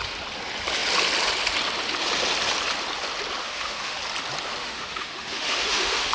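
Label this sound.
river water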